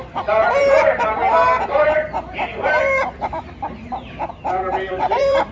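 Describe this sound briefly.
Caged hens clucking and chattering in a continuous run of short calls.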